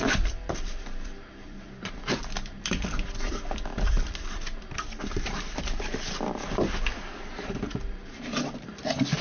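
Cardboard half case of Topps Tier One hobby boxes being opened and unpacked by hand: crinkling and scraping of cardboard with irregular knocks as the boxes are slid out and stacked.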